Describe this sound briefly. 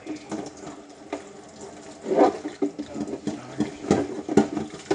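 Dishes being washed by hand in a kitchen sink: irregular clinks and knocks of dishes and utensils against each other and the sink, with some water.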